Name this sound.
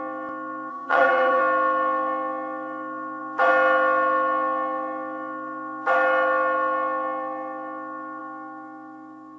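church bell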